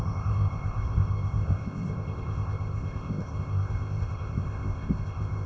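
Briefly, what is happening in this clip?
Steady low rumble with a hum, unchanging and without speech: background noise.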